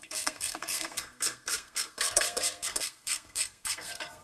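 Ratchet wrench clicking in quick irregular runs while the screws that fasten the pressure washer pump to the engine are driven in, with brief metallic ringing about two seconds in.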